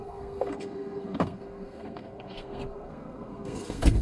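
Knocks and bumps of someone moving about a small boat and into its pilothouse cabin, over a steady low hum, with a loud thump and a brief rush of noise near the end.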